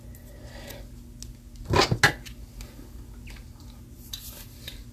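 Trading cards being handled: a quick cluster of three or four short scrapes and clicks about two seconds in, otherwise a quiet room.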